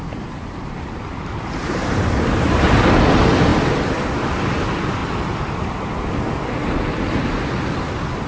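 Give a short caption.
Ocean surf.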